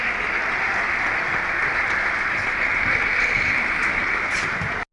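Steady applause and noise from the arena crowd, with a very short dropout about five seconds in.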